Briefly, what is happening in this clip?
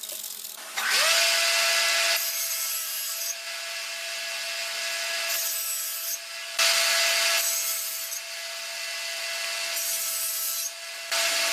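Power woodworking machines cutting pine: a motor runs with a steady hum, broken several times by loud, short bursts of cutting as the tool bites into the wood. In the later part come a few falling sweeps and some sharp clicks and knocks.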